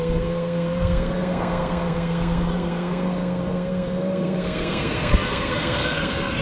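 Propellers of a 7-inch FPV quadcopter (iFlight Chimera 7) humming steadily as it flies in. A rushing hiss joins about five seconds in as the drone comes close to the pilot.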